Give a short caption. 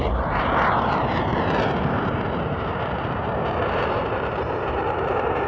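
Fighter jet flying past.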